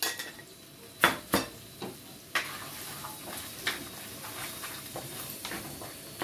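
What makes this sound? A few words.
frying pan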